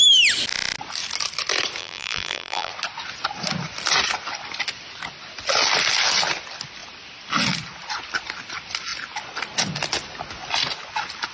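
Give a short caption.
A dolphin whistling.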